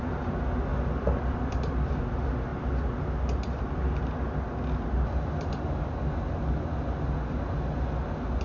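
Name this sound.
computer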